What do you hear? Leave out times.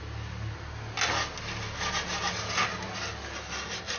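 Metal pizza peels scraping and sliding over a wooden board, in bursts.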